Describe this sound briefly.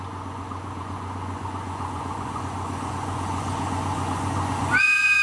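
A pair of FSE BB-series diesel locomotives running toward and past, with the engine sound growing steadily louder as they approach.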